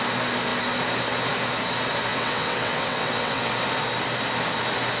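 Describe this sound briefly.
Clausing 6329 metal lathe running under its 220-volt three-phase motor and variable-speed countershaft drive, with a steady high whine.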